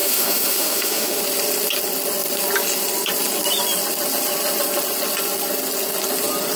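Stuffed bitter gourds sizzling steadily as they shallow-fry in oil in a pan, with a few sharp clicks of a utensil against the pan as they are turned.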